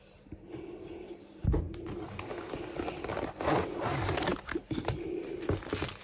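Cellophane packaging of a diamond-painting kit crinkling as it is handled, with a single thump about one and a half seconds in.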